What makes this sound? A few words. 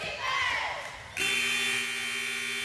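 buzzer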